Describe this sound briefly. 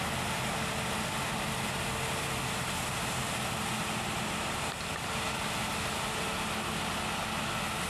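Claas Lexion 580 combine harvester running while harvesting grain: a steady drone of engine and threshing machinery that slowly grows fainter as the combine drives away.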